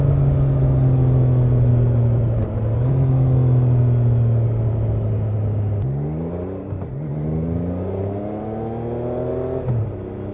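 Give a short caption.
Triumph Trident 660's 660cc inline three-cylinder engine and exhaust under way.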